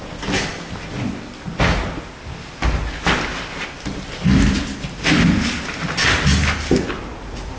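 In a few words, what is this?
knocks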